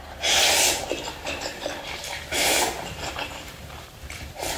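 A person slurping spicy instant cup noodles off chopsticks: three short, loud slurps about two seconds apart.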